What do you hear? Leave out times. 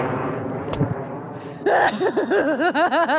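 Amateur high-power rocket motor roaring as the rocket climbs away.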